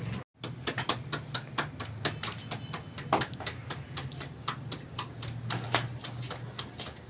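Hands slapping and patting a ball of wheat dough from palm to palm to stretch it into a roti: a quick run of sharp pats, about three or four a second, that eases off about seven seconds in.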